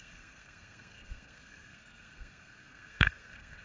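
Waves washing through shallow surf with wind on the microphone, a steady noise. Two dull low thumps come a little over a second apart, then a single sharp knock near the end, the loudest sound.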